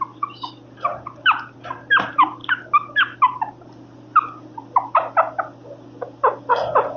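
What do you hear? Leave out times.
Pinscher puppy whimpering and crying, a rapid string of short high-pitched yelps that slide up and down in pitch, with a couple of brief pauses.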